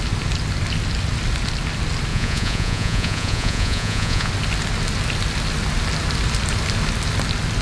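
Onions, carrots and garlic sizzling in oil in a stainless steel pan, a steady fine crackle: the vegetables frying gently into a sofrito.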